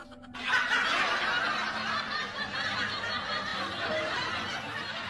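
Laughter, starting about half a second in and carrying on steadily for about five seconds.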